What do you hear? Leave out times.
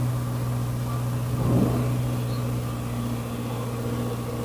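A car driving along a grassy track, its engine giving a steady low drone.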